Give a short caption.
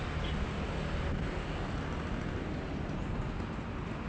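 Hino coach's diesel engine idling steadily, with street traffic passing.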